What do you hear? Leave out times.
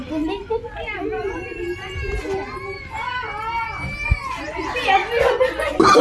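Children's voices at play: chatter and calls at a moderate level.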